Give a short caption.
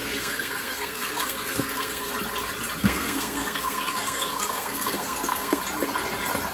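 Tap water running steadily into a bathroom sink as it fills, heard faintly.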